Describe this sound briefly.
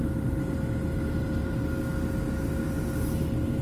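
Steady cabin drone of a Boeing 737-700 in flight, heard from a seat over the wing. The CFM56-7B turbofans run with a dense low rumble and a few steady whining tones on top.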